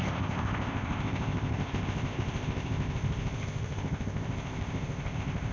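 Woodland Mills HM130 portable sawmill's small gasoline engine idling steadily between cuts, a fast even putter with no cutting load.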